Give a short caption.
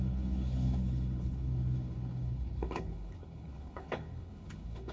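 Hand assembly on a ride-on mower's transaxle axle: scattered metal clinks and knocks as washers and a rear wheel are fitted onto the axle, some in quick clusters.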